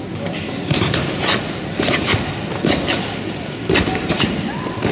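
Karate gi jackets snapping with each fast strike and block as three karateka perform a kata together. About a second in, a series of sharp cracks starts, often in quick pairs because the three are slightly out of step, roughly one or two a second.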